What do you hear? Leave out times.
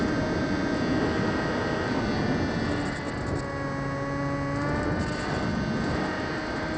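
Electric motor and propeller of an RC Drifter ultralight model plane, heard through its onboard camera in flight: a steady whine over rushing air.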